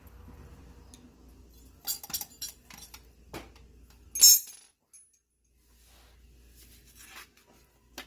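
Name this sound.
hand tools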